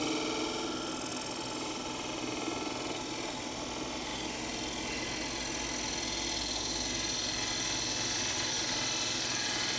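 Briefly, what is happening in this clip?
Bent-shank hollowing tool cutting the face of a small Russian olive bowl spinning on a Laguna Revo 12/16 lathe.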